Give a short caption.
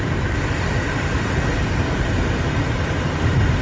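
Steady road and tyre noise of a car driving through a road tunnel, heard from inside the cabin.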